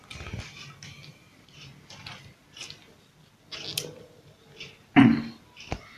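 Handling noise of a smartphone being fitted into a tripod's plastic phone-holder clamp: scattered light clicks and rustles of plastic, with a louder rustle about five seconds in and a sharp click just after.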